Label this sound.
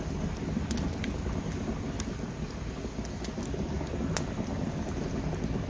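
wood fire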